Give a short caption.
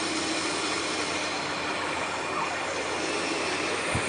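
Waterjet cutting head running at low pressure, about 15,000 PSI: a steady, even hiss of the high-pressure water stream from the orifice, with the pump running. This is the low-pressure stage of purging air out of the high-pressure lines through the orifice.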